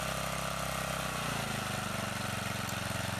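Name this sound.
tiller engine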